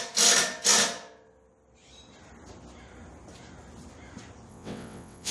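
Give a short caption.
Cordless drill running under load in aluminum diamond plate over a steel trailer frame, pre-drilling and driving screws.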